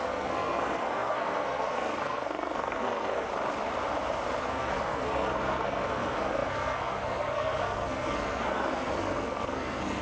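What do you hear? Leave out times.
Large twin-engine offshore helicopter hovering low over the ground, its rotors and turbines making a steady, even noise.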